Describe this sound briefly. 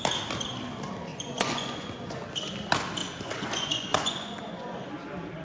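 Badminton rally in a sports hall.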